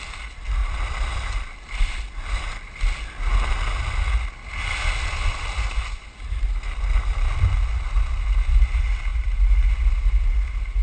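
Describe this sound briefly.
Wind noise on the camera's microphone while skiing downhill, with skis hissing and scraping over groomed snow.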